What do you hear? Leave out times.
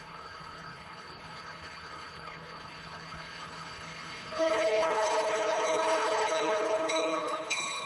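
Norfolk Southern's two EMD GP60 diesel locomotives approach with a low, steady rumble that slowly grows louder.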